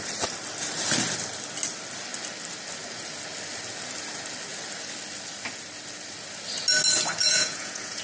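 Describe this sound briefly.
Apple slices being added to sugar syrup simmering in a metal kadhai.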